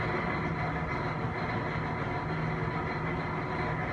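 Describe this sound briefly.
Inside a KONE MonoSpace elevator car travelling down at full speed: a steady low hum with an even rush of air and rope noise, unbroken as it passes the floors.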